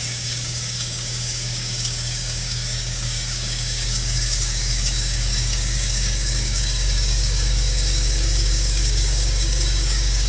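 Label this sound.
appliance fan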